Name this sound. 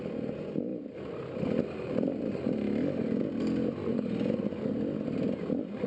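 motorcycle engine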